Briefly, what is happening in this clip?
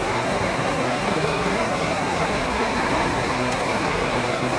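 Steady, fairly heavy rain: an even rushing hiss.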